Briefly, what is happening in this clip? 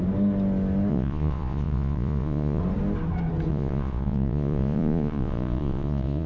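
Nissan S15's engine heard from inside the cabin while drifting, revving up and down again and again as the throttle is worked through the corners.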